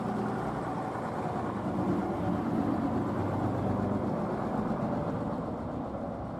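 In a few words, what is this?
bus engine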